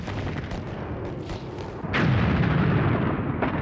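Battle gunfire: scattered rifle shots cracking throughout, with a heavy explosion about two seconds in whose rumble dies away over the next second or so.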